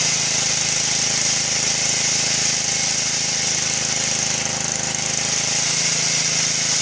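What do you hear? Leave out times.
Lawn mower engine running steadily, driving the blade of a homemade band sawmill as the saw head cuts along a log.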